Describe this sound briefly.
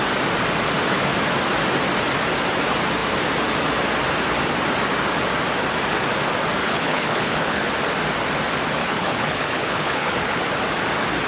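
Heavy rain falling steadily on a road and trees, a constant even hiss with no let-up.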